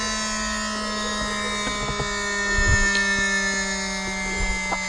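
Piper Dakota cockpit electrics winding down just after the battery master is switched off: a steady hum and several faint whining tones that slowly fall in pitch, with a soft thump about three seconds in.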